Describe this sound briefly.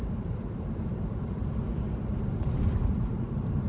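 A moving car's steady low road and engine rumble.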